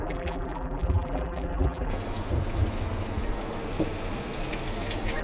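Whole pointed gourds (potol) frying in hot mustard oil in a wok: a steady sizzling hiss with scattered small crackles.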